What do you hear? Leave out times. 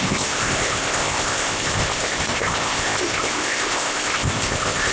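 Pond water splashing and stirring as large fish take food from a hand at the surface, over a steady rush of noise, with a few sharp clicks.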